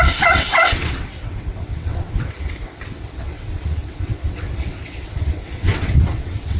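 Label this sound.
turkey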